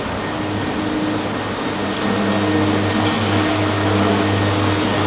Poznan, Morasko University Campus - floor cleaner
a guy cleaning the corridor floor with an electric machine.